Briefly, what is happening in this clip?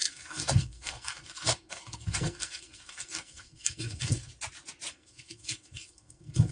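Irregular clicks, taps and a few soft knocks from hands working at a washing machine's water hose connection, tying rubber around it as a makeshift fix for a leak.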